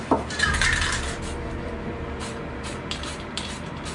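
Handling noise from spray-painting: a sharp metallic clatter with a falling ring in the first second, then short crisp rustles and scrapes as a paper mask is laid across the painting. A steady low hum runs underneath.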